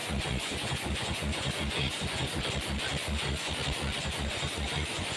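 An engine idling with a steady rapid thudding, about eight beats a second, over crowd and street noise.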